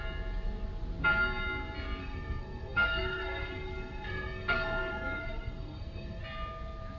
On the market square. First the sound of some passengers crossing the square then distant hour bells from the castle and old town hall followed by the evening bells of the new town hall. Its 10 p.m.
soundmap d - topographic field recordings and social ambiences
Rudolstadt, Germany, 6 October 2011, 14:10